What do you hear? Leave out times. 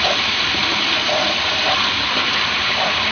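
Onion paste frying in ghee in a kadai, a steady sizzle as it cooks down toward brown.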